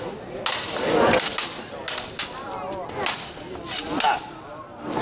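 Swords clashing, blade striking blade, in about eight sharp, irregular clacks over four seconds of sparring.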